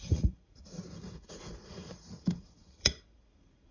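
Small labware being handled on a bench: a soft knock, light rubbing and scraping of plastic and glass, then a sharp click about three seconds in.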